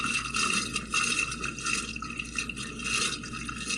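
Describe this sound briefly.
Water splashing and sloshing in a household sewer drain, with irregular drips and splashes and a steady ringing tone running under it.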